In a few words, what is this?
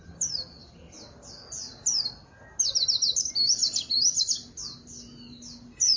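white-eye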